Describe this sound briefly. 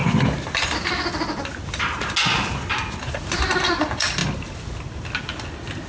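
Sheep bleating on and off, from newborn twin lambs and their ewe, with rustling and light knocks as a lamb is handled into a weighing sling.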